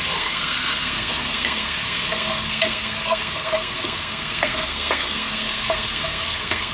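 Diced onion sizzling in hot oil in a Lodge cast iron Dutch oven as it is stirred to caramelize, the wooden spoon giving light knocks and scrapes against the pot.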